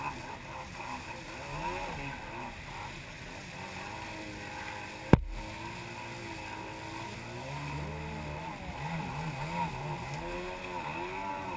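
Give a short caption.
Jet ski engine running and revving up and down as the craft crosses choppy boat wake, over the rush of water.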